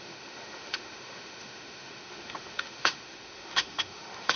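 Knife and fork clinking and scraping against a serving plate while carving a crispy pata (fried pork knuckle). The sharp clicks come irregularly, the loudest about three seconds in and again near the end.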